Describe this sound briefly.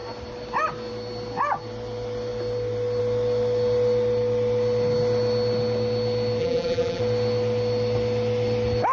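Small dog barking at a running upright vacuum cleaner: over twenty short, high yips in quick clusters of two or three, over the vacuum motor's steady hum.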